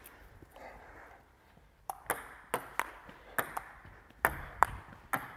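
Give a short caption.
Table tennis rally.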